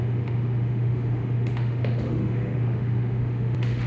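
A few light clicks and taps from a plastic dropper bottle and drink bottle being handled, the last just before the bottle is picked up, over a steady low hum.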